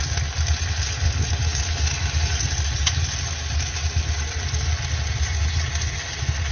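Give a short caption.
Barbecue-sauce glaze sizzling on a beer-can chicken in a hot offset smoker: a steady hiss with a few faint crackles, over a steady low rumble.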